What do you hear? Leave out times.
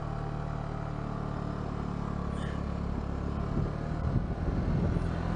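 Suzuki Burgman 200 scooter's single-cylinder engine idling.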